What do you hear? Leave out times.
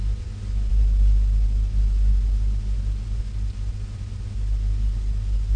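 A steady low hum with a deep rumble underneath, even throughout.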